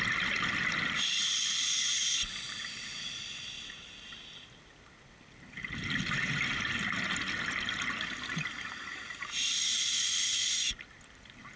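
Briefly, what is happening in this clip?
Scuba breathing recorded underwater.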